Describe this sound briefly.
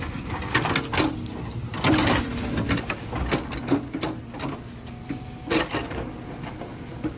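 Tata Hitachi Shinrai backhoe loader's diesel engine running steadily while the backhoe bucket digs and tears at brush.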